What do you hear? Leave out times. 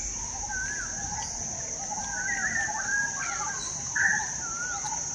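Tropical forest ambience: insects keep up a steady high-pitched drone while birds call throughout.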